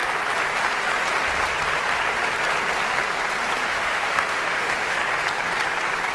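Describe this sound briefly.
Large concert audience applauding: the clapping breaks out all at once and holds steady and dense throughout, with a few faint voices rising briefly above it.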